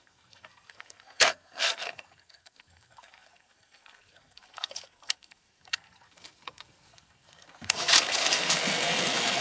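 A small outboard motor with its cowling off catches suddenly about seven and a half seconds in and keeps running steadily and loudly, its throttle linkage just freed up. Before that there are a few sharp clicks and knocks.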